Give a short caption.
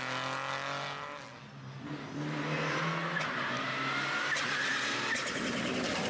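Rally cars driven hard one after another, among them a Peugeot 208 and Mitsubishi Lancer Evolutions with turbocharged four-cylinder engines: engines climbing in pitch under full throttle and dropping at each gear change or lift for a bend.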